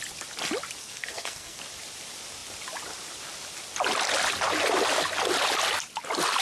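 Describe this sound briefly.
Shallow stream water splashing and sloshing as a person wades and moves flowers about in it, in irregular bursts.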